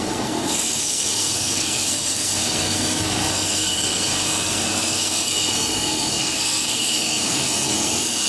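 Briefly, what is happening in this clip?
Tube ice machine running with its 15 HP Bitzer semi-hermetic piston compressor (4HE-18Y) humming steadily.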